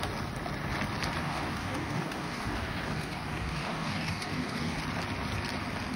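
OO gauge model trains running: a Bachmann class 45 diesel model and its wagons rolling along the track with a steady rattling hum and many small, irregular clicks as the wheels cross rail joints and points.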